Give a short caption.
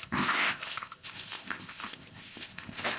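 Dry sand-and-cement mix crumbled and rubbed between the hands: gritty crunching and rustling that comes in repeated uneven surges.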